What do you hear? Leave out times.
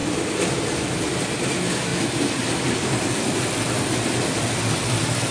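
Märklin H0 model train running on the layout: the BR 23 steam locomotive model's electric motor hums and its wheels and the wagons roll on the metal track. The sound is steady, with a steady hiss.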